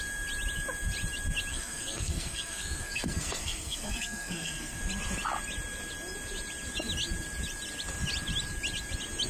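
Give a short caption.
Young chicks peeping in many short high chirps as they feed, with a hen clucking among them.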